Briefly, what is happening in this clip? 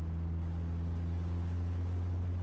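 Engine of a BMW Compact race car, heard on board, pulling up through the gears.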